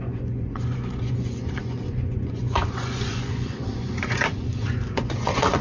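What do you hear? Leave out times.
Small cardboard boxes being handled and turned over.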